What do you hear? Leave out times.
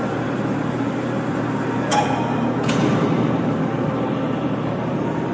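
Overhead hoist motor running with a steady hum as it lifts a copier, with three short sharp clicks.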